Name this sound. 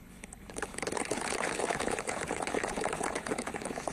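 applause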